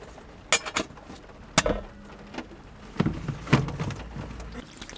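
Plastic clicks and knocks as a plastic water container and its flexible spout and cap are handled, a handful of sharp, irregular taps over a couple of seconds.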